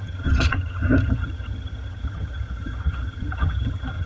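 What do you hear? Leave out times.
Small wooden sailing dinghy under way: wind gusting on the microphone over water noise along the hull, with scattered sharp knocks and clicks from the boat and its rigging.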